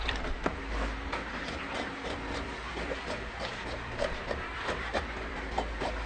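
Cleaver blade shaving and scraping the soft white husk of a young coconut on a wooden chopping block: irregular scrapes with light taps and knocks, a sharper knock near the end.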